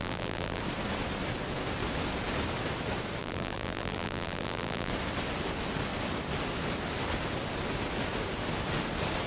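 Steady rush of wind noise on the microphone of a motorcycle riding at road speed: an even hiss with no distinct engine note showing through.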